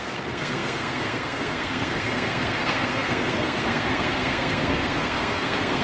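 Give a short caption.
JR Freight container train passing on the embankment.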